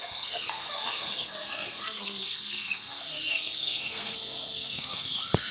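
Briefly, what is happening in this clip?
Outdoor tree-cover ambience: a steady high-pitched insect drone with many short bird chirps over it, and a few light clicks later on.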